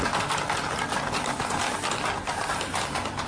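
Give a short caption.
Small battery-powered toy motor running a cardboard walking robot and its cart, a steady whir over a fast, dense clatter of gears and crank linkage.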